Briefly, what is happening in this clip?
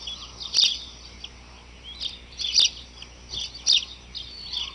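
Newly hatched bald eaglet chicks peeping, begging as they are fed: a steady run of short, high chirps.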